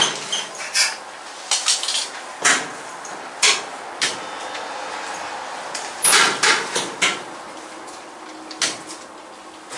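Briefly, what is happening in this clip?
Irregular metal knocks and clanks from work on a bare Classic Mini body shell, some ringing briefly.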